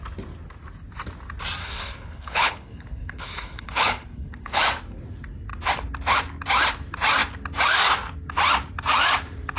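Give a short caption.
RC rock crawler's electric motor and gearbox whirring in a quick series of short throttle bursts.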